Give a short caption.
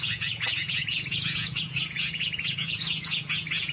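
Dense, continuous chirping and twittering of small songbirds, a recorded lure call played from a phone to draw birds onto lime sticks.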